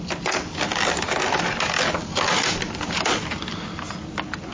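Clear plastic blister trays of miniatures being handled, giving irregular crinkles and clicks, the sharpest one about three seconds in.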